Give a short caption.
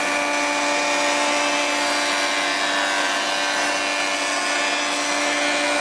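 Jointer running as a wooden chair part is pushed across its cutterhead: a steady motor tone with a constant cutting hiss.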